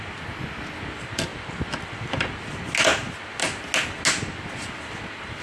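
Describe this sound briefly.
Plastic middle frame of a Huawei Ascend Y530 being pressed onto the phone, clicking into place. A few faint clicks.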